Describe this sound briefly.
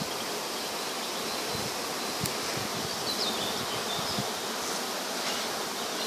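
Many honeybees flying around the entrances of a row of hives, making a steady, even hum, with faint short high chirps here and there.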